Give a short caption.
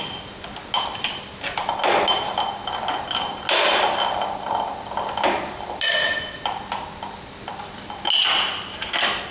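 Steel wrenches clinking against the nuts and change gears of an American Pacemaker lathe as a gear is bolted on and its backlash set: irregular metallic clicks and taps, some ringing briefly, with a few short scrapes.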